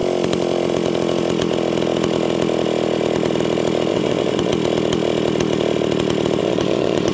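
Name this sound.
chainsaw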